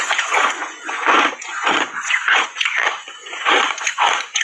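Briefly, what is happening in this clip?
Ice chewed with the mouth closed.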